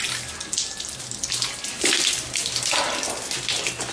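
Water running from a wall tap and splashing against the wall and ground, louder from about two seconds in.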